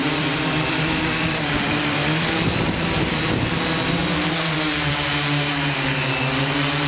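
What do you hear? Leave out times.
Multirotor camera drone's electric motors and propellers humming steadily, with a pitch that wavers up and down.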